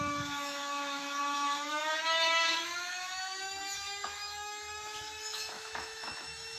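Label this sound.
tone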